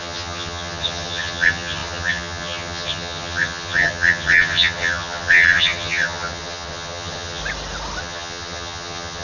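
Short, high chirping calls, a dozen or so, bunched in quick clusters from about three and a half to six seconds in, with a few scattered ones before and after, over a faint steady hiss.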